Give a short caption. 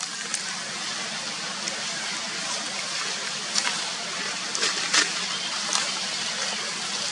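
Steady outdoor background hiss.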